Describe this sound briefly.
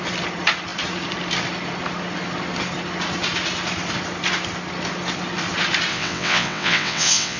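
Wooden-stick processing machine running: a steady motor hum with frequent sharp clacks and knocks as the wooden sticks rattle through its chain-driven roller feed.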